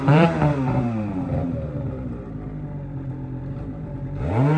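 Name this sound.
snowmobile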